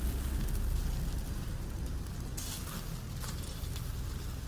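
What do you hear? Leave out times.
Glazed chicken drumettes sizzling on a wire grill over a charcoal fire, with a few sharp crackles.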